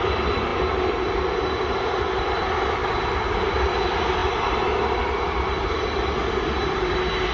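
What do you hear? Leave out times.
The four jet engines of a Boeing 747-400 running as it taxis, a steady high whine over a rumble.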